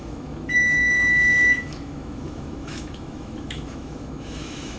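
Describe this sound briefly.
Kitchen range timer beeping.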